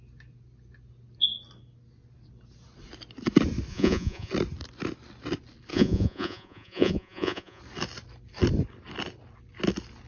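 A person chewing ice, crunching it between the teeth in a run of loud, irregular crunches that starts about three and a half seconds in, close to the microphone.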